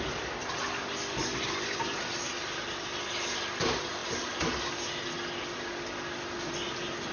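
Water running steadily from a kitchen tap, with one sharp clink about three and a half seconds in.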